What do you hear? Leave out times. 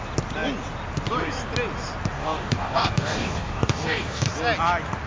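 Footballs being kicked back and forth in a passing drill: many short, sharp, irregular thuds of boot on ball, with players' voices calling out over them.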